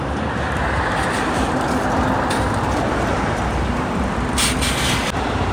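City bus running, a steady engine and road rumble with a short hiss about four and a half seconds in.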